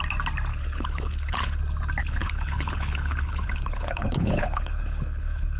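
Underwater camera sound: a steady low rumble of water against the housing, with scattered clicks and water gurgling, and a louder burst about four seconds in.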